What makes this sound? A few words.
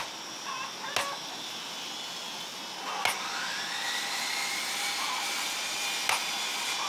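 hammer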